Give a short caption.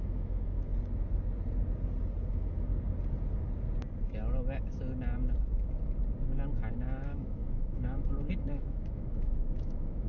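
Steady low rumble of engine and tyre noise inside a moving car, with people talking on and off over it.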